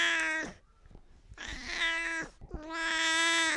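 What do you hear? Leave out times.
Cat meowing.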